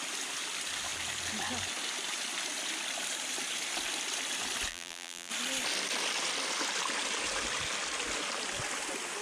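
Water running steadily in a stream, a continuous rushing that gets a little louder and brighter about six seconds in.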